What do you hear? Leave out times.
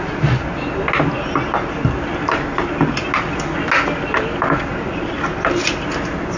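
Kitchen handling sounds made of scattered short clicks and knocks.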